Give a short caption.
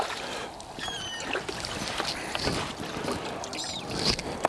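Water splashing and dripping, with scattered clicks and knocks from handling tackle.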